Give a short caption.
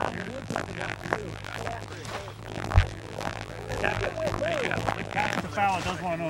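Footsteps on a gravel road as several people walk, under faint, indistinct voices of people talking.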